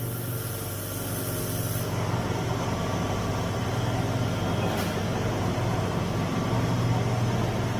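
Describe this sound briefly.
Spindle moulder (wood shaper) running with a steady low hum.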